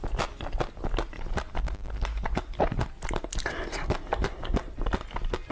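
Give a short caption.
Close-miked eating sounds: a person chewing pieces of decorated cake, a dense run of small mouth clicks and smacks.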